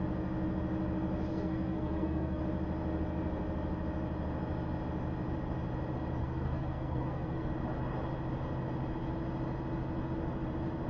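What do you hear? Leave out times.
KiHa 100 series diesel railcar running on the line, with a steady diesel engine drone over continuous wheel-and-rail rumble.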